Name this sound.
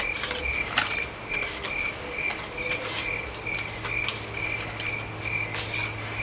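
cricket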